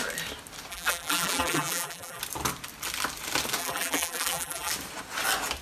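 A tape-wrapped cardboard parcel being cut and pulled open with scissors and by hand: crinkling, tearing and sharp clicks of packing tape and cardboard, with a dense cluster of snaps about one to one and a half seconds in.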